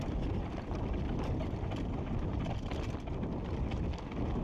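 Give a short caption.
Mountain bike riding fast over a rocky trail: a constant, irregular clatter of tyres on loose stones and the bike jolting and rattling over the bumps.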